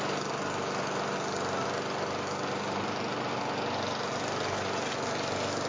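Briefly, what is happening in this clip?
Murray walk-behind push mower with a Briggs & Stratton petrol engine, running steadily while its blade cuts through weeds.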